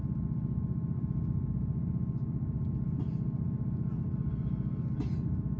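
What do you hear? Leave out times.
Class 158 diesel multiple unit under way, heard from inside the carriage: a steady low drone from the underfloor diesel engine and running gear, with a couple of faint clicks.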